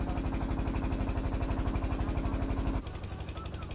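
A small engine running close by with rapid, even firing beats. About three seconds in, the sound cuts to a quieter take in which the engine beats go on.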